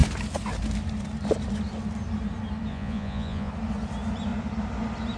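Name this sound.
soccer ball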